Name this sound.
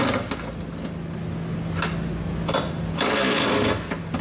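power ratchet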